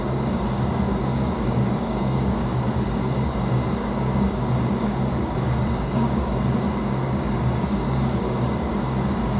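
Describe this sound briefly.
Steady low hum with an even hiss, unchanging throughout.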